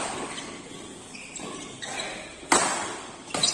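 Badminton rackets striking a shuttlecock in a fast rally: a sharp, loud hit at the start and another about three seconds later, with a few lighter knocks just before the end, each ringing in a large hall.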